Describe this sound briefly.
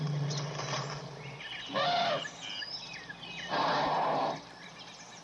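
African elephant calls.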